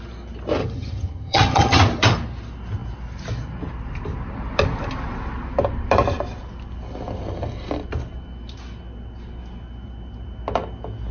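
Metal serving spoon knocking and scraping against a metal pan and a plate while food is dished out, with a quick cluster of clinks about one and a half seconds in and scattered single knocks after.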